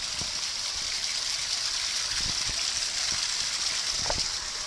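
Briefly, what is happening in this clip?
Small rock waterfall spilling into a garden pond.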